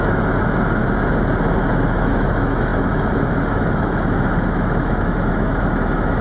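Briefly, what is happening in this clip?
Cabin noise of a Eurocopter EC130 Ecostar tour helicopter in flight.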